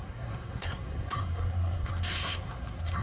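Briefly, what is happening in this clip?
Light metallic clicks and ticks of stainless brake pad slider clips being pressed and snapped into a caliper bracket by hand, irregular.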